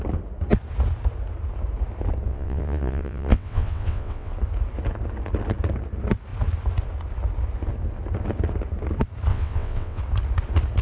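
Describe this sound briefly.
Fireworks display by Lieto Carmine e Figli.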